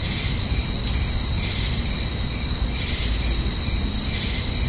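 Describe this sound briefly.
Crickets chirping in a steady high-pitched trill with evenly repeating pulses, from an added nature-ambience track.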